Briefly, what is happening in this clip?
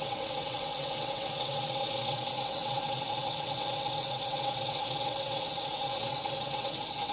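Antique violet ray high-frequency machine running: a steady hissing buzz from the high-voltage discharge in its glowing glass electrode.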